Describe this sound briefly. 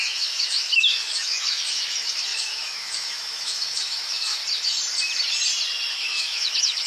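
Outdoor nature ambience: a steady high insect drone, with birds chirping in short scattered phrases.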